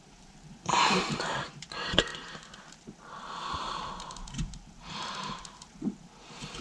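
A person breathing heavily close to the microphone, three or four drawn-out breaths, with a few small clicks of handling between them.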